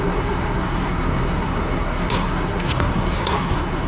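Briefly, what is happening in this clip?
A tennis ball being struck by racquets and bouncing on a hard court during a rally: a dozen or so sharp, short pops at uneven intervals over a steady background hiss.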